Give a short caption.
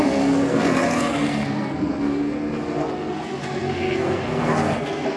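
Oval-track stock car engines running at speed, the pitch bending up and down and the sound swelling and fading as cars pass close by several times.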